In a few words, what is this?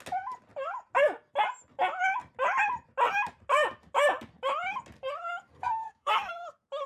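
dog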